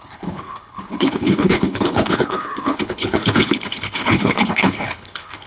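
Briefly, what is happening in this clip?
Utility knife cutting through a cardboard box wrapped in clear packing tape: irregular scraping and crackling strokes that come in bursts.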